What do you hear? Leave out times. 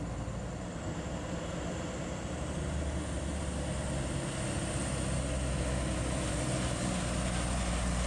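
Truck engines running as trucks pass close by, with a steady low rumble.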